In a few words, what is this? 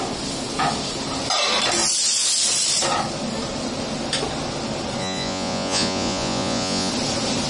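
pressure cooker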